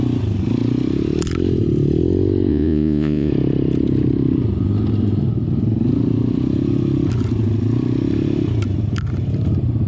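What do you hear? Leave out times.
Pitgang 140XD pitbike engine being ridden off-road, its pitch repeatedly rising and falling as the throttle is opened and closed, with occasional knocks and rattles from the bike.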